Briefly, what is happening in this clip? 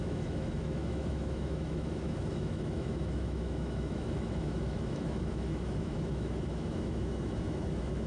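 Cabin noise of a departing jet airliner: a steady, loud low rumble of engines and airflow, with a few faint steady whining tones on top.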